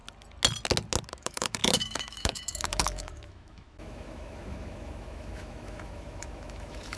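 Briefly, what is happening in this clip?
Car tyre rolling over hard plastic toy wristwatches, crushing them in a dense run of loud cracks and snaps.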